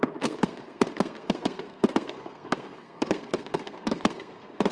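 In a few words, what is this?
fireworks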